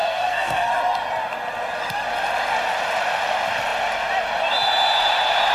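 Steady din of a football stadium crowd. A long, steady high whistle note comes in near the end, the referee stopping play for a free kick.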